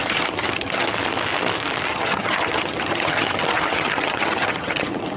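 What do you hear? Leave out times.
Bicycle tyres rolling over a gravel path.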